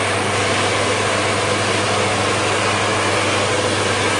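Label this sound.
hair dryer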